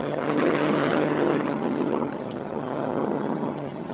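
Snowboard sliding and carving through turns on packed snow, a steady scraping hiss that eases off slightly after the first second or two.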